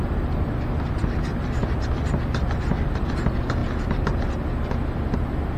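Wooden stir stick scraping and ticking against the inside of a metal can while varnish is stirred, with a steady low hum underneath.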